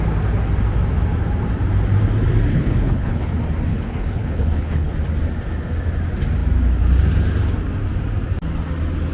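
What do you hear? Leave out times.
Steady low rumble of road vehicles and buses at a bus interchange.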